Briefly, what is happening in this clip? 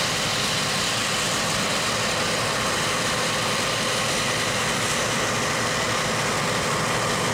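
Bizon Z056 combine harvester at work cutting and threshing grain: its diesel engine and threshing machinery running under load with a steady, even drone and a steady high whine over it.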